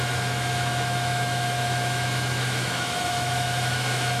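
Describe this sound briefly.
Steady low mechanical hum with a thin, steady high whine above it, shifting in level a few times.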